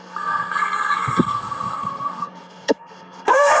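A steady low hum, with a held, two-toned hissy sound for about two seconds and a single sharp click. Then a man bursts out laughing loudly near the end.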